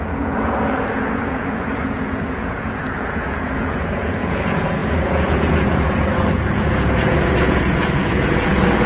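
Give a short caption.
Piston-engined propeller aircraft flying overhead: a steady engine drone with several pitched tones that slowly shift as the planes move.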